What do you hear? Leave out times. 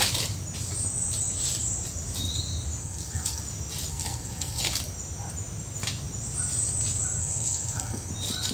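Junglefowl roosters moving through dry leaf litter.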